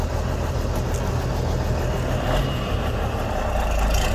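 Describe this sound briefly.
Heavy diesel truck engine, the Cummins N14 Plus inline-six of a Western Star dump truck, running steadily while the dump body is lowered.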